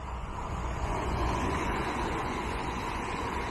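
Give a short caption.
Z 50000 Francilien electric multiple unit passing at speed.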